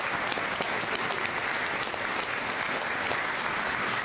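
Church congregation applauding: dense, steady clapping of many hands.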